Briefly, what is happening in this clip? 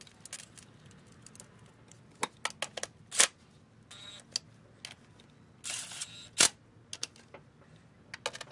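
A cordless driver runs in three short bursts, spinning the upper intake plenum bolts in, with sharp metallic clicks and clinks of bolts, washers and sockets between the runs.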